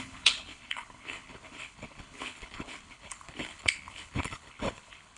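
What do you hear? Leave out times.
A person chewing a mouthful of rice and vegetable curry eaten by hand, with a string of short, sharp wet mouth clicks.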